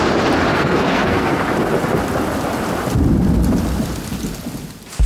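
Thunder with rain: a sudden crack that rolls away over a few seconds, a second low rumble about three seconds in, then the storm dies down.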